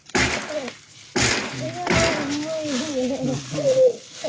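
Three sharp knocks or bangs, about a second apart, then a high-pitched voice that wavers up and down for about two seconds.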